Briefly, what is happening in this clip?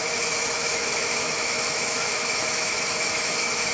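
Wood lathe running with a steady hum while a drill bit held in a dedicated hand handle is fed freehand into the spinning wood blank.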